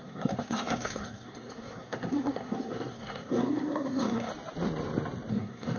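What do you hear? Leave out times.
Two dogs playing tug-of-war over a rope toy: low play growls with scuffling paws and toy on wooden boards.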